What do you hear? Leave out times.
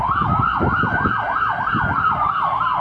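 Fire engine sirens sounding on an emergency run, heard from inside the cab.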